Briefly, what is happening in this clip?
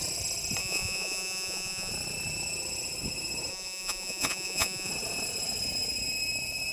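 HK-600GT electric RC helicopter in flight: a steady high-pitched whine from its brushless motor and drive gears over the whoosh of the rotor blades.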